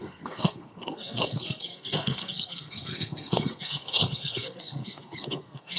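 Footsteps on dry grass, dead leaves and dry earth, a step roughly every two-thirds of a second, with rustling of the dry vegetation in between.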